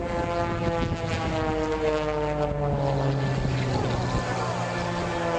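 Propeller engines of two aerobatic planes droning overhead, their pitch sliding slowly downward; a second, lower engine note joins about one and a half seconds in.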